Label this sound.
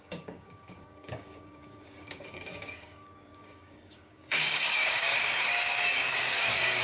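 circular saw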